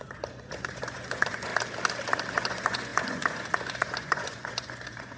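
Audience applauding, many hands clapping, starting at once and dying away near the end.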